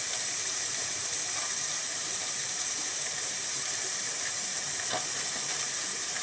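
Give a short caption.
Pan sizzling steadily over an open wood fire, with scattered sharp crackles and pops from the burning sticks.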